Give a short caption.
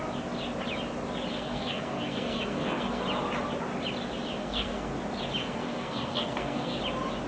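Outdoor animal chirping.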